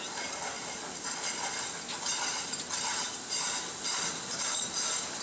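Yung Hua SM6015 steel slitting line running, its slit cold-rolled steel strips moving through the looping pit: a steady loud hiss with a faint clatter about twice a second from about half a second in.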